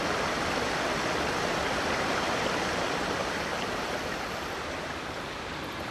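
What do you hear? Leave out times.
Shallow river flowing over rocks.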